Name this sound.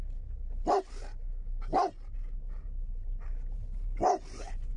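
dog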